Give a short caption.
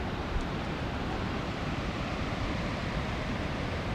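Wind rumbling on the microphone over surf breaking on a sandy beach, an even rushing noise.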